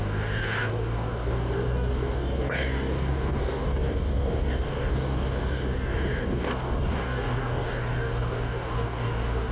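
Touring motorcycle running steadily at low speed through town, its engine a low rumble under wind and road noise at the on-bike camera. Two short clicks cut through, about three and seven seconds in.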